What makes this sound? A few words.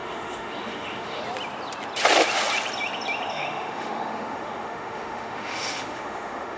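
cast net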